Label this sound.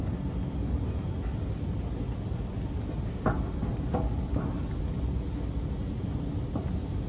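subway train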